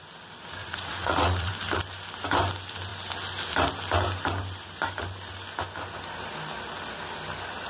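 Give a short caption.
Chopped onions and green chillies sizzling in hot oil in an aluminium kadai.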